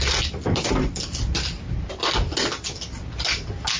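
Plastic wrapping of an L.O.L. Surprise Fuzzy Pets ball crinkling and tearing as it is peeled off by hand, in irregular crackly bursts.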